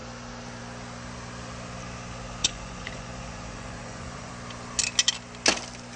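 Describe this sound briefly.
Steady background hum.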